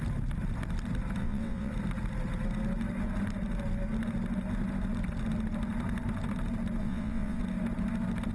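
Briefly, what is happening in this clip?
Side-by-side UTV engine running steadily while driving along a gravel trail, its pitch rising and falling a little with the throttle, over rumbling road noise.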